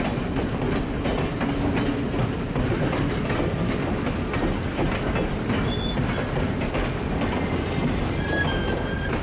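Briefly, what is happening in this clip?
Steel-wheeled passenger coaches of a train rolling steadily past, wheels clicking over the rail joints, with a few brief wheel squeals.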